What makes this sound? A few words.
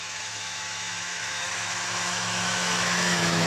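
snowmobile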